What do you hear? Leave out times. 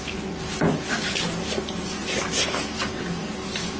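Eating rice by hand: fingers squishing and mixing rice on a plate, with small wet clicks and mouth sounds of chewing.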